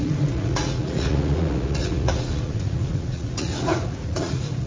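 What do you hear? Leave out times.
Chopped garlic and onion sizzling in hot oil in a wok, with a metal spatula scraping and stirring against the pan in frequent short strokes.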